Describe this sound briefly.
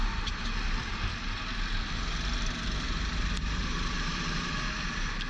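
Go-kart engines idling on the starting grid, heard from a helmet-mounted camera.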